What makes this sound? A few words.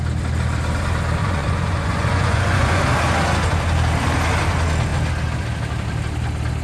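truck engine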